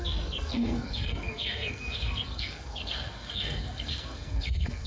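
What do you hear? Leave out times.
Birds calling.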